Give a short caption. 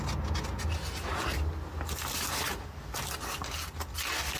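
Irregular crunches, scrapes and rustles of someone moving about and handling things in a small room, over a low rumble of the phone being handled.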